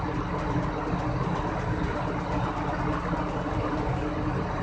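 Diesel engine of a large intercity coach bus idling steadily.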